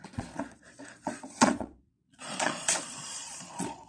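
Barbie Fashionista doll box being opened: sharp clicks and crackles of the clear plastic window and cardboard, then about a second and a half of steady rasping as the plastic tray slides out, ending in a sharp snap.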